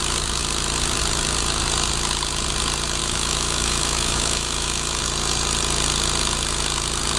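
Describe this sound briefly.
Corded rotary hammer drill boring a 25 mm anchor hole into concrete, a steady hammering drone with a high rasp.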